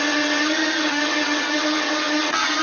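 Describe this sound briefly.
Husqvarna two-stroke chainsaw running at high revs while cutting lengthwise along a log, its pitch sagging and recovering as the chain bites under load.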